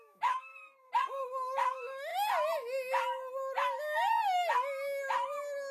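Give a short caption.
Several small dogs howling along with a woman's yodel, the voices leaping up and down in pitch in a quick repeating figure.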